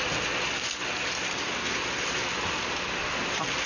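Busy market ambience: a steady noisy hubbub, with two short sharp clicks, one about a second in and one near the end.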